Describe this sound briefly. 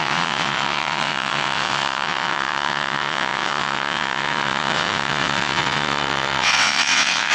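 Twin General Electric F404 turbofan engines of Canadian CF-18 Hornet fighters taxiing: a steady, loud jet noise with a high whine that drifts slowly up and down in pitch.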